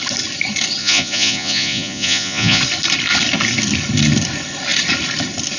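Giant otters chewing fish in shallow water: wet sloshing and lapping, broken by sharp crunches of fish being bitten through, loudest about a second in and twice close together past the middle.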